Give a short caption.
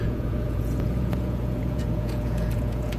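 A steady low machine hum, with scattered clicks and rubbing as fingers handle the edge of a carpet.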